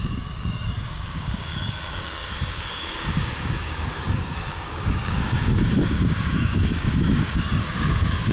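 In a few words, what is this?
drone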